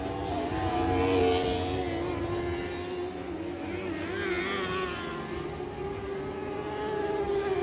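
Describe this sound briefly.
Winged Lightning sprint cars racing on a dirt oval, their engines revving up and down as they pass.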